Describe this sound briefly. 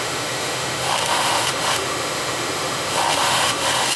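Suit-trouser fabric rustling and sliding as hands smooth it and set it under the presser foot on a sewing-machine table: a few short scuffs.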